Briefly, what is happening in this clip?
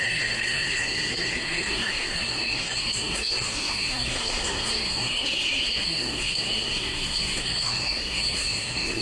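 Steady high-pitched chirring of an insect chorus, crickets or similar.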